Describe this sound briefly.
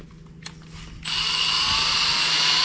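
Ryobi 18V One+ cordless drill spinning a 3000-grit dry sanding sponge pad against a plastic headlight lens.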